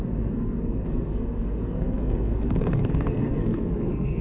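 Steady low rumble of engine and road noise inside the cabin of a moving Hyundai i20, with a few light clicks about three seconds in.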